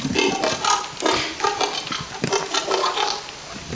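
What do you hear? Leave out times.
Experimental performance soundscape of scattered clicks, scrapes and short pitched noises.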